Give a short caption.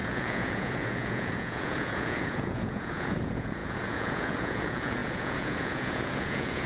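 Motor and propeller of a small RC model aircraft running in flight, a steady buzz with wind noise over the onboard camera.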